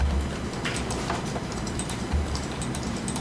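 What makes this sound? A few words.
computer keyboard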